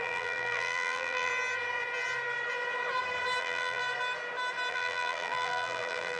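A horn held on one steady, unbroken note, over crowd noise with short shouts and whistles.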